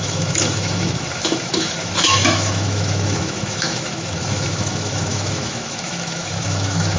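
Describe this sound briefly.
Liver and bone pieces frying quietly in hot masala in a pressure cooker, with a soft sizzle and a few sharp clinks against the pot. A steady low hum runs underneath.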